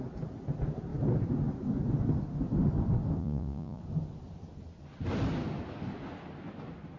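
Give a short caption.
Thunderstorm.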